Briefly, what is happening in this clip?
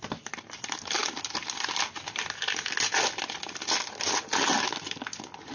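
Wrapping on a trading-card tin and the card pack inside crinkling and tearing as it is pulled open by hand.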